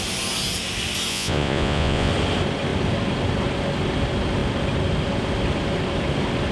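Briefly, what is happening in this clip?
A steady running noise, like an engine or machine ticking over, with a faint steady hum.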